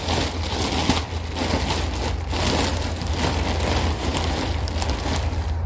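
Plastic packaging crinkling and cloth rustling as a cotton robe is pulled out of its bag and unfolded by hand, over a low steady hum.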